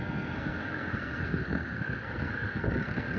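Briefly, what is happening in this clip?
Tafe 45DI tractor's diesel engine running steadily at work in deep mud.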